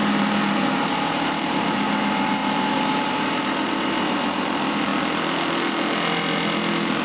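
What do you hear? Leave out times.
Frigidaire spin dryer running at speed: a steady motor and drum hum, with water draining from its spout into a tray.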